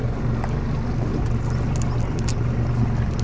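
115 hp outboard motor on a fishing boat running at a steady pitch, a constant low hum.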